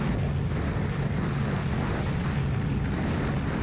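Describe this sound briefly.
Sport motorcycle's engine running steadily at cruising speed, holding an even pitch, mixed with wind rushing over the rider's camera.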